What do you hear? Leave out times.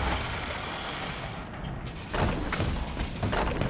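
Mechanical clanking and creaking of a rusty robotic excavator's moving arm and parts over a steady low rumble.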